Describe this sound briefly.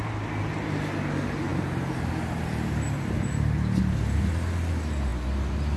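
Road traffic: a car's engine and tyres rumbling low and steady, growing louder as the car approaches on the road.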